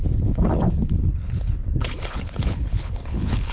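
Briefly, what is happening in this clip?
Wind rumbling on the microphone over scattered knocks and rustles of movement on snow-covered ice.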